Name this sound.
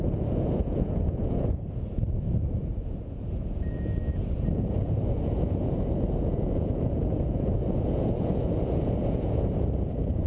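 wind noise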